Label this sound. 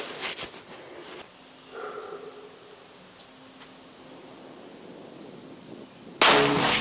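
rifle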